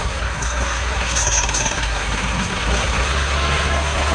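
Farm tractor's diesel engine running steadily at low revs, getting a little louder partway through.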